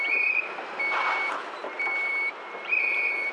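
Vehicle reversing alarm beeping steadily, about one half-second beep a second, with a second slightly higher-pitched beeper overlapping on some beeps. A short hiss comes about a second in.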